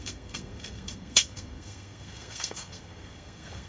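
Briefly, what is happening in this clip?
Metal kitchen scissors and tongs snipping and clicking against each other and a food tray: scattered light clicks.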